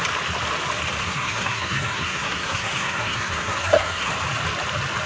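Steady hiss of running water, with one short faint tone about three and a half seconds in.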